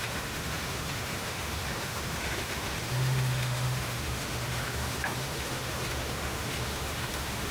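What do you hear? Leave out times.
Steady rain falling.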